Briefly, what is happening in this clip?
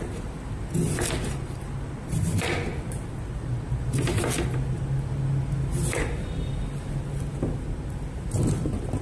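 Kitchenware being handled: scattered sharp clicks and knocks at uneven intervals, about a dozen, some in quick pairs.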